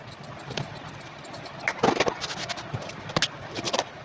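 A hand tool scraping and knocking the crumbled remains of an old sole off the bottom of a leather shoe: a sharp click about two seconds in, a short run of scraping, another sharp click, then more scraping.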